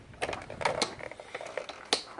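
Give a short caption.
Scattered clicks and light knocks of hard plastic parts as a Power Rangers Samurai Megazord toy playset is handled.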